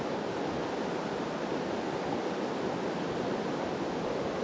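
A fast-flowing mountain river rushing steadily over rocks and riffles.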